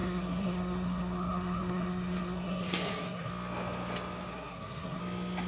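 Aquarium pump humming steadily at a low pitch, with a brief soft noise about two and a half seconds in.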